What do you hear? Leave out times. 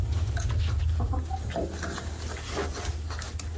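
Hens clucking softly, a scatter of short murmured calls, over a low rumble.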